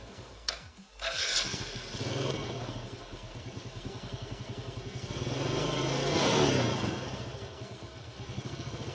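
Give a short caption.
Yamaha Vega ZR's four-stroke single-cylinder engine being started.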